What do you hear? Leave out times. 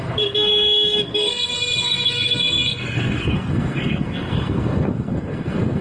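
A motorcycle riding along a busy market street.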